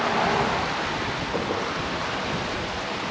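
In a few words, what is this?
wind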